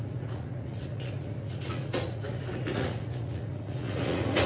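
Handling noises as a baked pie in its pie plate is slid off a wire oven rack with oven mitts: a few light clicks, then a louder scraping rustle near the end, over a steady low hum.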